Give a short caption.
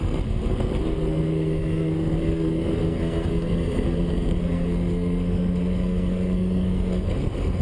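BMW 320/6's 2.0-litre straight-six rally engine heard from inside the cabin, driven hard.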